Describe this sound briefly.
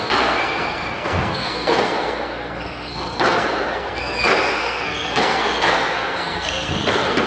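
Squash rally.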